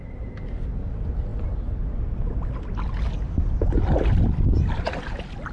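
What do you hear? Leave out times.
A hooked smallmouth bass splashing at the water's surface in several short bursts as it is drawn in and landed by hand.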